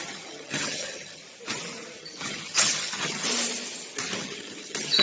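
Basketball bouncing on a gym floor about once a second, each thud echoing in the hall, with a brief high squeak near the end.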